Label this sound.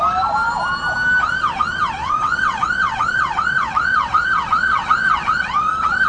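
police siren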